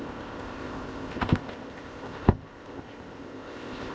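Wind buffeting the microphone, with two sharp knocks on the boat's deck, one about a second in and one a second later.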